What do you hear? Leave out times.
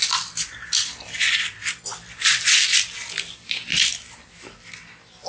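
Close-miked chewing and biting of flaky porota flatbread, with the bread being torn by hand.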